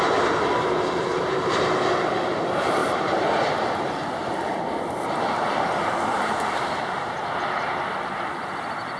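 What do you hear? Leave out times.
Boeing 787 Dreamliner jet engines on final approach with the gear down, passing close overhead.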